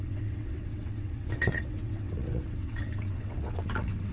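Small makeup containers clinking against each other as they are picked through, three light clinks, the first the loudest, over a steady low hum.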